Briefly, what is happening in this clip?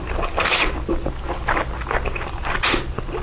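Close-up eating sounds of chewy spicy jjolmyeon noodles: several loud slurps.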